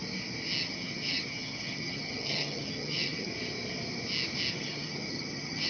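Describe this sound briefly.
Background insects singing.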